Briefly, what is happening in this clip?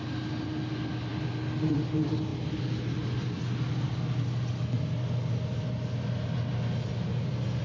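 Case IH Axial-Flow combine running at a steady engine hum while harvesting soybeans.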